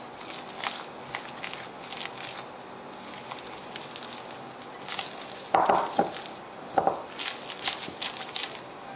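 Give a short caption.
A silicone spatula and a hand working crumbly meat-pie pastry dough in a glass mixing bowl.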